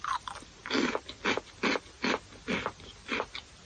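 A person chewing crunchy vanilla-filled cereal pillows, a short crunch every half second or so.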